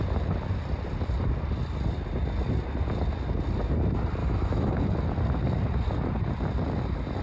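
Wind buffeting the microphone in uneven gusts, a rumbling rush that sits mostly low, over a steady low background rumble.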